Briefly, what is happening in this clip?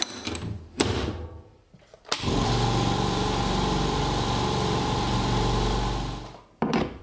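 A few knocks and clatters as a steel bayonet is handled inside a sandblasting cabinet.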